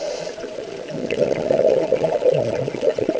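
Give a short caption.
A scuba diver's breathing through a regulator heard underwater.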